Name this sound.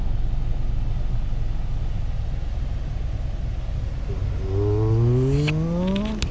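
car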